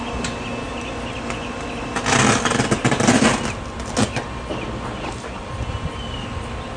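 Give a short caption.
Honey bees buzzing steadily around a hive in a trailer floor.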